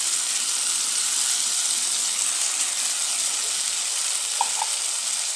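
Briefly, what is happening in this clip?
Canned sardines in tomato sauce hitting a hot wok of fried banana pieces and sizzling loudly and steadily.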